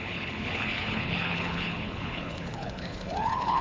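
Jet aircraft of an RAF formation flyover passing overhead, heard as a steady rushing roar. Near the end, whistling tones rise and fall over it.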